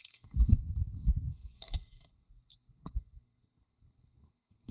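Handling noise as things are moved about on a table: low bumping and rubbing for about a second and a half, then a few sharp clicks and taps.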